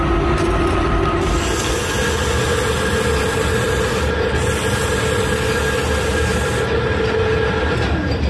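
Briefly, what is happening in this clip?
Metal lathe running with a truck axle shaft turning in its chuck.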